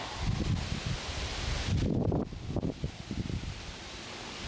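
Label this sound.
wind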